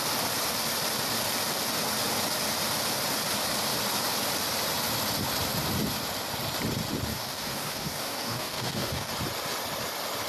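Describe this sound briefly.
Fountain jets splashing into a pool: a steady rush of falling water.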